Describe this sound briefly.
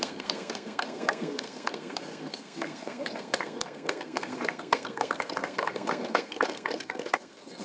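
A small group clapping, the separate hand claps distinct, over chatter from the crowd.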